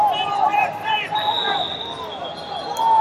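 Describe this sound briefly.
Coaches and spectators shouting across a large echoing hall during a wrestling bout, with wrestling shoes squeaking on the mat now and then.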